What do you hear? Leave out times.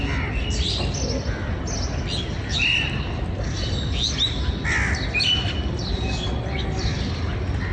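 Birds chirping faintly, many short scattered calls.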